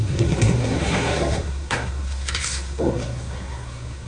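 Pen drawing a line on paper along a metal ruler: a faint scratching for about the first second and a half, followed by a few light clicks as the pen comes away.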